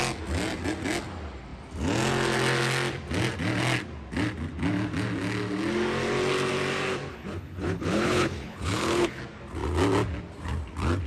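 Monster truck's supercharged V8 engine revving hard, its pitch climbing and falling again and again, with a rapid string of throttle blips near the end.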